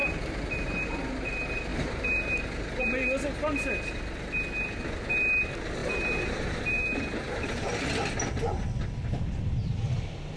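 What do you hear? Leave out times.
Scania 94D lorry's diesel engine running and revving as it manoeuvres.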